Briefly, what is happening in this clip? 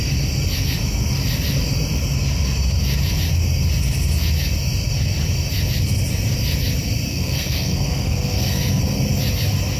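Steady low industrial rumble from a metal-casting plant running at night. Night insects chirp over it in a regular pulse.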